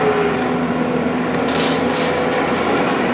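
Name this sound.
excavator engine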